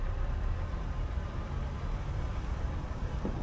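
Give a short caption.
Cars driving over the railroad crossing as the gates lift: a steady low rumble of road traffic.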